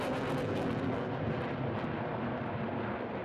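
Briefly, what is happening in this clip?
Canard delta-wing fighter jet's engine noise, loud and steady, with a crackling edge, as the jet flies display manoeuvres overhead.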